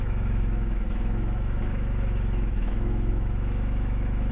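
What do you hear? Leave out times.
Fishing boat's generator engine catching abruptly and running loud.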